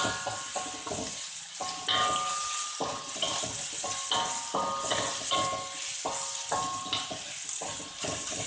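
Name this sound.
frying food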